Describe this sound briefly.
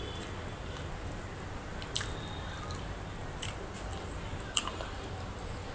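Rice and chana masala curry being mixed and squeezed by hand on a plastic plate, with soft squishing and a few sharp clicks.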